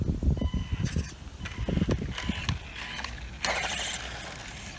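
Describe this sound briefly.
Tamiya Rising Fighter electric RC buggy driving on asphalt: its silver-can electric motor and DT-01 gearbox whine with tyre rumble and small knocks.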